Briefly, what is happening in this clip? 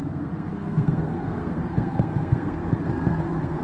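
Metro train accelerating on rails: a rumble with a rising traction-motor whine, growing louder, with scattered knocks from the wheels and track.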